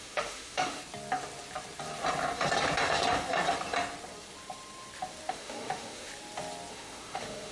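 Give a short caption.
Food sautéing in a frying pan, sizzling softly while a utensil stirs it and knocks against the pan. The clatter comes in scattered taps.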